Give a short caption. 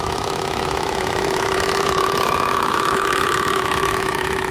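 Turbospoke bicycle exhaust, its plastic cards flicked by the wheel spokes, giving a steady rattling buzz as the bicycle is ridden.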